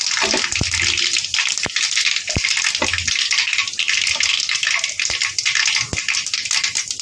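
Mustard and cumin seeds sizzling and crackling in hot oil in a nonstick kadai, the mustard seeds spluttering as the tempering cooks. A wooden spatula stirs through them, with a few sharp clicks scattered through the hiss.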